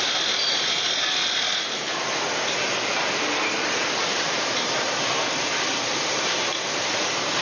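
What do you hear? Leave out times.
Automated CRT television production-line machinery running.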